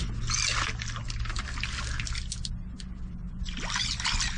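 Water splashing and trickling as a hooked catfish thrashes at the lake surface while it is reeled in. The splashing grows louder in the last second or so.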